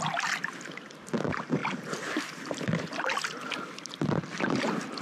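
Paddling a small raft: water splashing and lapping at the hull, with a stroke about every second and a half.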